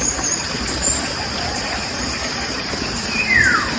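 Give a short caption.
Outdoor ambience of insects keeping up a steady high-pitched drone.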